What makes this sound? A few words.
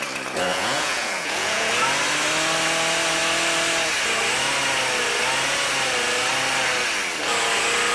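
chainsaw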